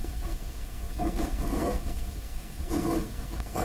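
Uni-ball fine-tip ink pen scratching across textured watercolour paper in several quick drawn strokes, with a couple of light ticks near the end as the pen touches down.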